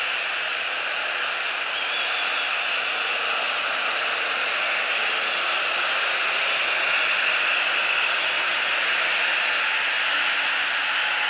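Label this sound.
outdoor ambience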